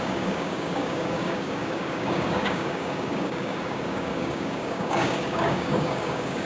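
Mack automated side-loader garbage truck running at the curb as its hydraulic arm lifts a polycart and tips it over the hopper, with sharp clanks about five and five and a half seconds in.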